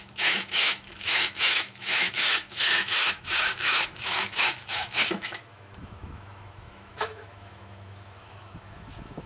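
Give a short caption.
A hand rasp scraping and shaving rigid urethane foam in quick back-and-forth strokes.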